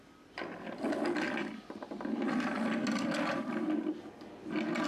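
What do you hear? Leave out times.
Fisher-Price Thomas Wooden Railway engines pushed by hand along a wooden track: wooden wheels rumbling and rattling on the wood, with many clicks and clacks.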